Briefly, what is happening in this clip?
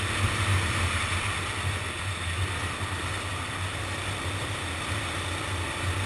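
Go-kart engine running steadily under way, with rushing noise, heard from a camera mounted on the kart.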